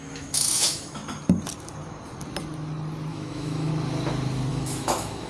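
Rustling and a sharp knock as the camera is handled, then a low electric guitar note ringing quietly through an amplifier for a couple of seconds, with a scrape near the end.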